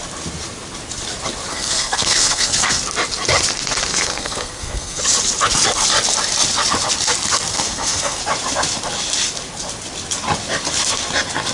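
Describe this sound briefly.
Two dogs, a jagd terrier puppy and a larger long-haired dog, play-wrestling on gravel: panting and scuffling in irregular bursts.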